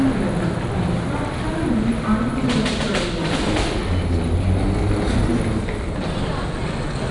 Huanbei Station, Zhongli, Taoyuan City - walking at MRT station
Walking at MRT station, from the station platform, Through the hall, To export direction
Binaural recordings, Sony PCM D100+ Soundman OKM II
Taoyuan City, Taiwan, February 2018